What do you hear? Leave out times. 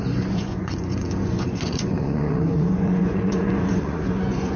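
A steady low mechanical hum, with scattered sharp clicks and light crackles as a long utility lighter is worked and thin sticks catch fire in a small clay stove.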